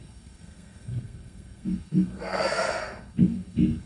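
A woman's audible breath out, one short rush of air about two seconds in, taken in time with a seated trunk-rotation exercise. Faint, evenly spaced low pulses follow near the end.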